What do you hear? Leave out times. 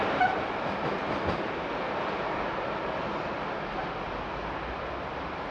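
A long freight train carrying lorries on rail wagons runs past close by, its wheels rumbling and clacking over the rail joints.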